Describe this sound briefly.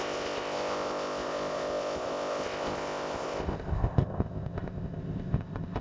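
Lamborghini Urus twin-turbo V8 through a Capristo cat-back exhaust, accelerating hard.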